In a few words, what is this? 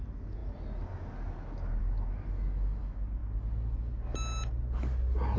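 heat press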